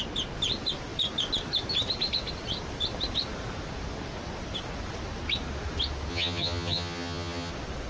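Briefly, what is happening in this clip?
Baby chicks peeping.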